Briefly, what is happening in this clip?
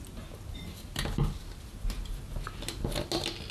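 Scattered small clicks and taps of metal tweezers and fingers on a multimeter's plastic case and circuit board as the board is worked loose.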